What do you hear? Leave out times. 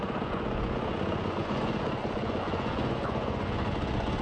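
Yamaha 250 dirt bike engine running as the bike is ridden, the revs rising and falling, with rumbling wind noise on the onboard microphone.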